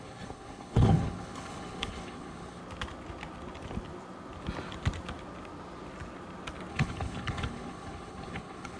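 Laptop keyboard typing, faint scattered key clicks as shell commands are entered, with one loud sharp knock about half a second in.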